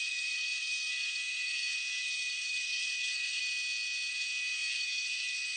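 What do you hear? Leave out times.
TIG welding arc from a Telwin Maxima 200 Synergic multi-process welder, burning on steel plate with filler rod fed in.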